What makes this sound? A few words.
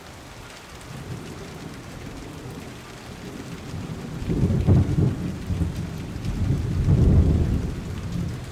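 thunderstorm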